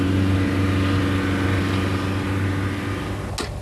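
A car engine running with a steady low drone, slowly fading as it draws away. A single sharp click comes near the end.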